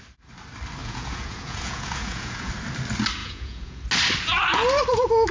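Skateboard ollie: a small pop of the board's tail, then, about three and a half seconds in, a loud crack as the board and skater come down on concrete. A drawn-out man's yell follows.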